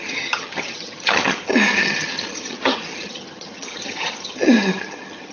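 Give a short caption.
A fork working through creamy linguine Alfredo in a plastic takeout tray.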